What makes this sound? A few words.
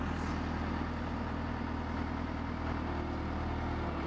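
roller engine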